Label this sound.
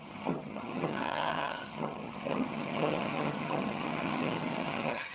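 footsteps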